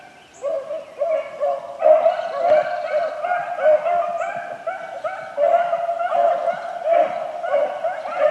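Pack of rabbit-hunting dogs baying on the chase, running a rabbit's trail as it circles. The calls come in about half a second in and go on almost without a break, several voices overlapping.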